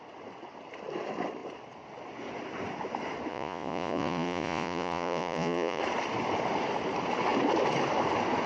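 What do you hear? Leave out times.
Seawater sloshing and splashing against the rocks at the water's edge.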